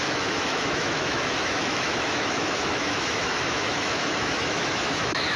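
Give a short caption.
Floodwater rushing in a fast, churning torrent: a loud, steady rushing noise with no let-up.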